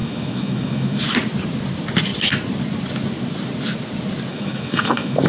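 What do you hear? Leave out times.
Paper cards being handled on a stack: a few short rustles and slaps as cards are lifted off and laid down.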